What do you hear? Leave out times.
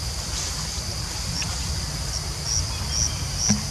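Insects chirping.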